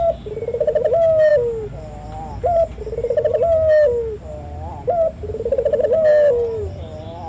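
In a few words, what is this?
dove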